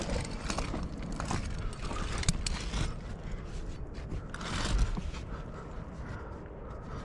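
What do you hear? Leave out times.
Hands and climbing shoes scraping and shuffling on rough granite while jamming up a crack, in a series of short scrapes, with the climbing rack on the harness clinking.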